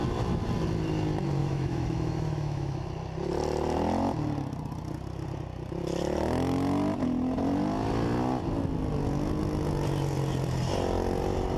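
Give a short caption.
Yamaha YZ450's single-cylinder four-stroke engine heard from onboard, revving up and dropping back over and over as the bike accelerates out of corners and slows into the next.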